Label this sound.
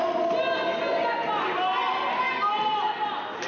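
basketball game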